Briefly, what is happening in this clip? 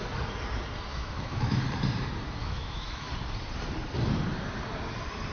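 Electric 1/10-scale 2WD RC buggies racing on an indoor carpet track: a steady bed of motor whine and tyre noise in a large hall.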